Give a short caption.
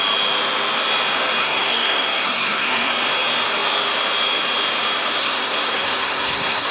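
Powder-coating booth's extraction fan and electrostatic powder spray gun running together: a loud, steady rush of air with a thin steady whine over it.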